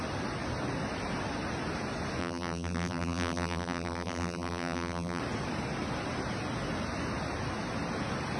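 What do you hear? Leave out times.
Waterfall rushing and splashing into a pool.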